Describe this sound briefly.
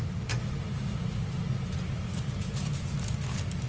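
Bacon strips sizzling on a hot flat-top griddle, with occasional sharp clicks of metal tongs against the griddle plate and a steady low hum underneath.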